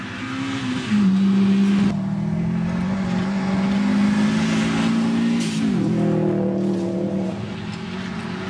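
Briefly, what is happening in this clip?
Rally cars passing one after another at speed on a gravel stage, their engines revving hard and dropping back through gear changes.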